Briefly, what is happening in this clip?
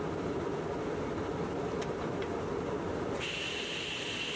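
Table saw running and cutting cedar boards.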